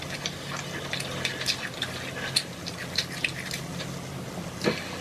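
Close-miked chewing of tacos and burritos: scattered wet mouth clicks and smacks, with one sharper click about five seconds in, over a steady low hum.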